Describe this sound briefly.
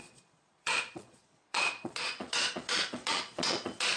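Hammer blows on the metal parts of a BMW X5 E53 transfer case, struck to free the gear and chain.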